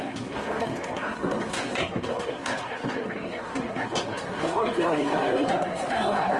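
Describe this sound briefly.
Overlapping chatter of many voices, with scattered sharp taps.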